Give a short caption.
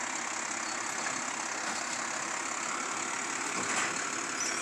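Mack refuse truck's diesel engine idling steadily at the curb.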